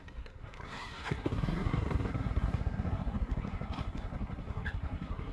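Small automatic motor scooter engine started about a second in, then running at a steady idle with an even, quick putter.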